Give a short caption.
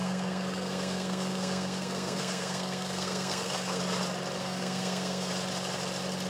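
Homemade trailer-mounted leaf vacuum running steadily, its engine-driven blower humming under a rush of air as the wide flexible hose sucks up dry leaves.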